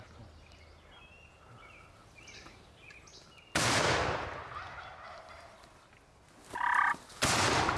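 Two shotgun blasts, the first about three and a half seconds in and the second near the end. Between them a Merriam's wild turkey gobbles once, briefly.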